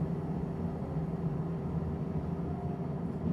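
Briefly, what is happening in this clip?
Shin-Keisei electric commuter train running along the track, heard from inside the front car.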